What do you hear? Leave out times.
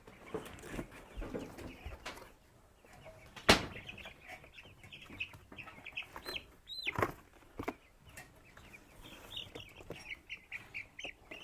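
A brooder full of young Cornish cross broiler chicks peeping constantly while being caught by hand, with wing flapping and scuffling in the litter.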